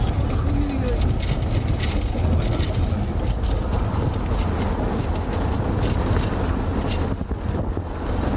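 Car interior noise while driving on a rough, patched country road: a steady low rumble of engine and tyres with many short knocks.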